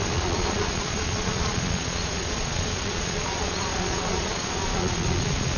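An insect buzzing, its pitch wavering, over a steady hiss and a thin, steady high-pitched whine.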